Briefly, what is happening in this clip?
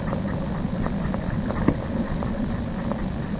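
Great tit nestlings begging inside the nest box.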